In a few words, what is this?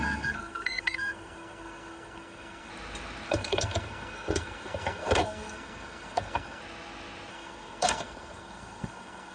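air fryer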